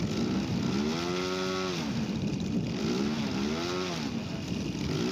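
Large-scale model aircraft petrol engine running and revved up and back down three times, about a second each time.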